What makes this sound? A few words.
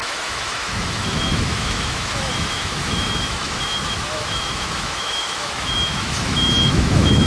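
reversing alarm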